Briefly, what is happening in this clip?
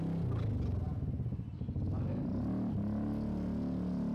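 Motorcycle engine running very close and loud, its pitch shifting up and down.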